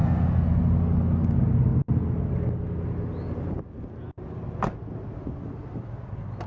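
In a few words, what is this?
car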